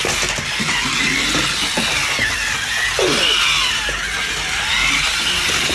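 Little Tikes Tumble Train toy engine's small battery-powered motor whirring as it runs fast around its plastic track on a fresh set of batteries, its pitch wavering as it climbs and dips, with a few light clicks from the wheels and track.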